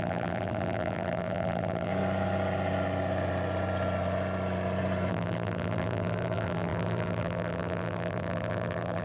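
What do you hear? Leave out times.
Heavy diesel tractor engine working hard under full load while pulling a weight-transfer sled.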